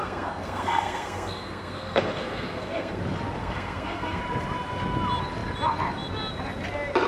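Noisy street clash: scattered shouting voices over a steady rumble, broken by two sharp bangs, one about two seconds in and another near the end.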